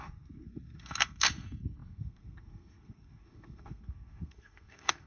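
Suppressed LMT AR-style rifle firing steel-case Wolf ammunition: two sharp shots in quick succession about half a second in, and a third about four seconds later.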